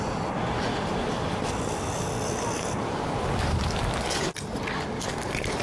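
Steady outdoor background hiss, then a few soft knocks and footsteps in the last two seconds as the handheld camera is carried through the garden.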